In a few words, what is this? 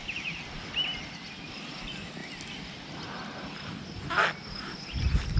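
bird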